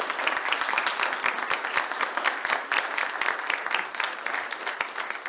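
Audience applauding: many people clapping steadily, thinning slightly near the end.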